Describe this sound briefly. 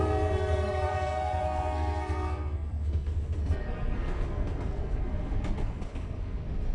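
Railroad crossing bell ringing steadily.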